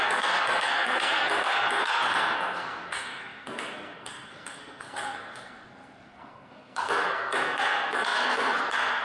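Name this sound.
table tennis ball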